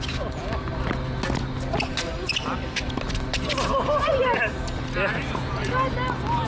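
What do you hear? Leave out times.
Tennis balls bouncing on an outdoor hard court and being struck with rackets, heard as a scattering of sharp knocks and pops, with sneaker footsteps.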